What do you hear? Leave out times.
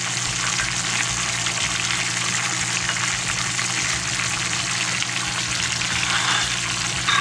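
A pork and shrimp-paste stew boiling in a stainless pan on the stove: a steady bubbling and sizzling, with a few light clicks as eggplant slices are set in the pan. A low steady hum sits underneath.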